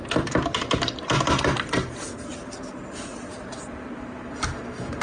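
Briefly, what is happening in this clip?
Irregular clicking and tapping of hard plastic as hands handle a plastic Lightning McQueen bubble RC toy car and fit a plastic bubble-solution bottle into its rear, with a few short rustles.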